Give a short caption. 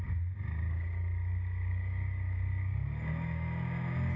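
Suzuki SV650 V-twin racing motorcycle heard onboard.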